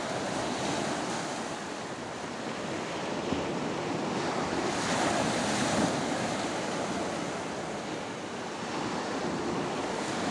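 Ocean surf breaking on a sandy beach, a continuous wash of waves that swells louder about four and a half to five and a half seconds in as a big wave breaks.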